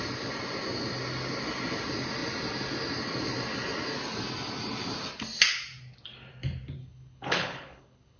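Small gas torch flame hissing steadily while annealing fine brass wire, shut off about five and a half seconds in. A sharp click follows, then a few light clicks and taps.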